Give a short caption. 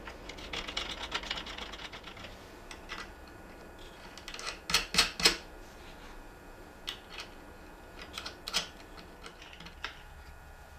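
Light clicks and small metallic clinks of steel threaded rods and nuts being handled and fitted into a plywood jig by hand, scattered irregularly with a few louder quick clusters.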